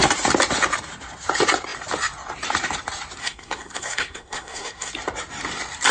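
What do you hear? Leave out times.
Paperboard packaging insert being handled and pried apart by hand: irregular rustling, scraping and tearing of card, with a few sharp clicks or snaps now and then.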